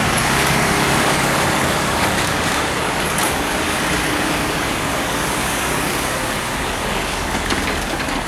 Level crossing, Train traveling through, Sony Hi-MD MZ-RH1, Rode NT4